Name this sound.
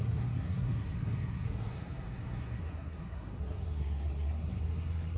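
vehicle engine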